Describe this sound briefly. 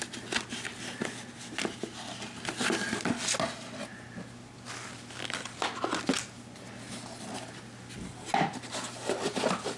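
A cardboard trading-card box being worked open by hand: irregular scrapes, taps and rustles as the lid and seal are pried and slit.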